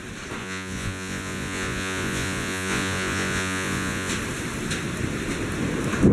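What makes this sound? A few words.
rain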